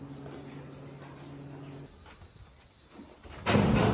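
Cardboard boxes and trash thrown into a metal dumpster, with a loud crash near the end. Before it, a steady low hum for about two seconds.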